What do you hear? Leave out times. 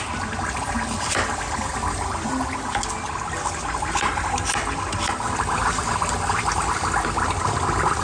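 Water running steadily, with about a dozen sharp clicks and knocks at irregular intervals.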